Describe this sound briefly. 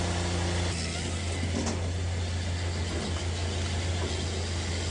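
Japa 405 firewood processor running: its onboard engine drones steadily.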